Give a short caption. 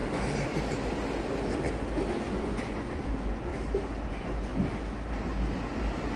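Subway train running on its rails, heard from inside the car: a steady rumble with a few faint clicks along the way.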